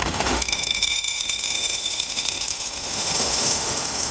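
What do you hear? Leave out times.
A plastic cereal bag (Milo chocolate cereal balls) crinkling as hands work and tear it open: dense, irregular crackling for most of the first two-thirds.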